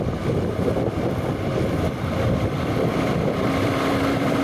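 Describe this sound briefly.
Diesel engine of a telehandler driving across a field toward the microphone, slowly growing louder as it approaches.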